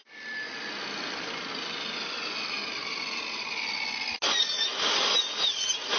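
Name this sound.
table saw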